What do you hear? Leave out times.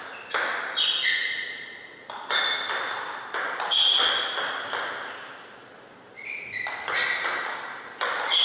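Table tennis ball being hit back and forth in rallies, sharp clicks of bat strikes and table bounces, each with a short ringing tail. The clicks come in quick runs broken by short pauses between points.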